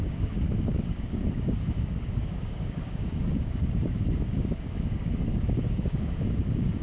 Sound effects > Natural elements and explosions
Rain sound
raining with sound
raining, weather, rain